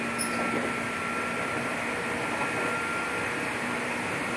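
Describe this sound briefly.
Interior running noise of an ex-JR 205 series electric commuter train's motor car at speed: a steady hum and a higher traction-motor whine over the rumble of wheels on rail, loud throughout.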